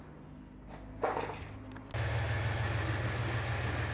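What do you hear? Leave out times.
A single loud knock.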